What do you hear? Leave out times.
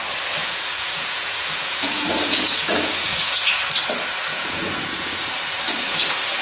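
Kadbole dough rings sizzling steadily as they deep-fry in hot oil in a kadhai.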